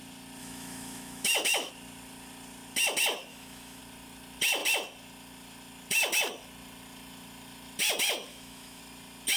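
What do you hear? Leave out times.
Pneumatic air drill run in short bursts as it bores hole after hole through a thin metal sheet.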